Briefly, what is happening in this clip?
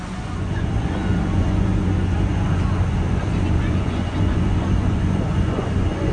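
Boat engine droning steadily.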